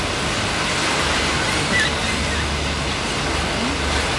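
Sea water washing and surging inside a rock sea cave, a steady rushing noise, with a low hum underneath.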